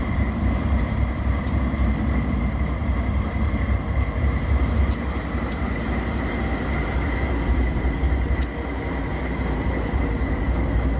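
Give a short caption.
A pair of GE AC44i diesel locomotives hauling a double-stack container train pass close by, their engines making a heavy steady rumble, with steel wheels clicking over the rails.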